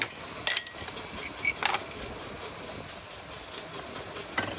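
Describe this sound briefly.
Steady hum of workshop machinery running, with scattered sharp knocks and clanks as a wooden brush back is tamped into a hinged steel mould with a wooden stick and the mould is shut.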